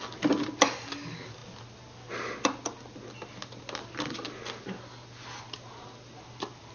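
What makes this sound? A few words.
plastic toys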